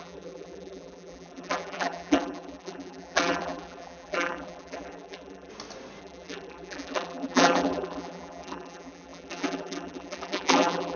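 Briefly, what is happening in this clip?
Aluminium sheet-metal wing skin clanking and rattling as it is handled and pressed against the leading-edge ribs: about a dozen irregular knocks and clatters, each ringing briefly.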